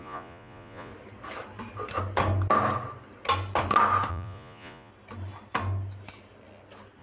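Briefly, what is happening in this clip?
Hands working a ball of wheat-flour dough with ghee in a stainless steel bowl.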